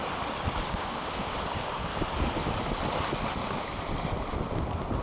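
Wind gusting on the microphone in irregular low thumps, over the steady hiss of seawater flowing fast in a strong current.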